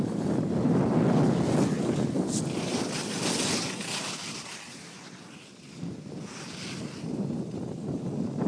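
Wind rushing over the microphone while moving downhill on a ski run, with a hissing scrape of edges on snow that swells about two and a half to four and a half seconds in. It eases briefly past the middle, then picks up again.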